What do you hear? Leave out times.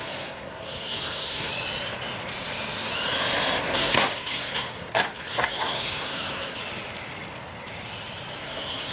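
Radio-controlled monster truck driving on concrete: its motor and gears whine, rising and falling as it speeds up and slows. Sharp knocks and clatters come throughout as it hits the wooden ramps and lands.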